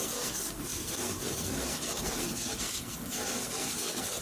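Bristle brush scrubbing oil paint onto stretched canvas in a run of short back-and-forth strokes, faint and scratchy.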